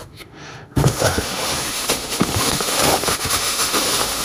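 Bubble-wrap bag crinkling and rustling as it is handled in a cardboard box, starting suddenly about a second in, with scattered crackles and one sharper crackle near the end.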